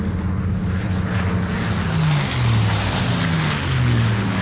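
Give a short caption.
Piston-engined propeller aircraft flying overhead, a steady engine drone whose note falls in pitch each time one passes, several times over.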